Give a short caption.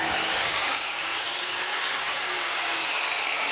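Electric power saw cutting a wooden batten to length.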